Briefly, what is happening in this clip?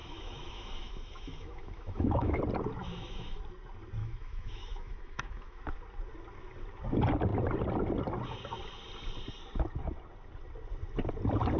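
Scuba regulator breathing underwater.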